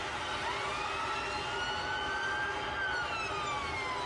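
Emergency-vehicle siren wailing in a slow rise and fall: the pitch sinks, climbs again for about two seconds from about half a second in, then sinks again near the end. A steady rumble of city noise runs underneath.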